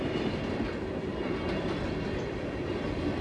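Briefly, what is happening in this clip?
Loaded freight cars rolling past close by, their wheels clicking over the rail joints.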